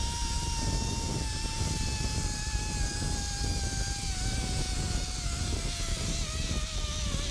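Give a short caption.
Zip line trolley's pulley wheels whining along the steel cable, with a rush of wind noise underneath.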